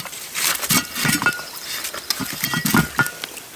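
Clanks and knocks of a cast-iron Dutch oven and its wire bail handle against a metal fire-pit grate as the pot is set down. There are a few short ringing metal pings, in two clusters, about a second in and around two and a half seconds in.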